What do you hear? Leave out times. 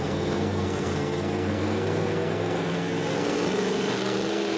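Supercharged engine of a two-wheel-drive pulling truck at full throttle on a pull.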